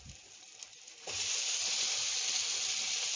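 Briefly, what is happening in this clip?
Cut ridge gourd going into hot oil in a kadai.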